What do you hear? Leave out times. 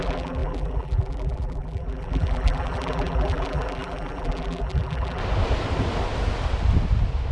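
Mediterranean sea waves washing onto the beach.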